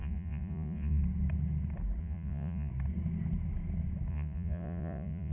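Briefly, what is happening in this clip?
Off-road vehicle's engine running low and unevenly, rising and falling under load as it crawls over rocks, with now and then a sharp knock.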